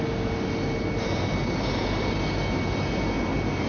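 A steady mechanical drone with a faint, steady high whine running through it.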